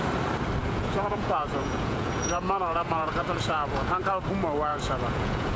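Street traffic with motorcycles and cars running close by: a steady low rumble of engines throughout. A voice speaks over it in the middle of the stretch.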